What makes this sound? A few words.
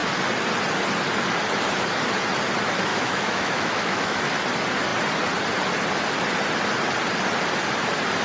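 noise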